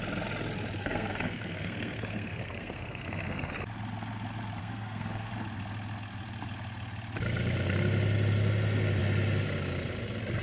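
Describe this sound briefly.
Universal 445 DT tractor's diesel engine running steadily as the tractor drives through muddy ground.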